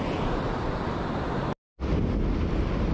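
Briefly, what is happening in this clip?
Surf washing up the beach with wind buffeting the microphone, a steady rushing noise.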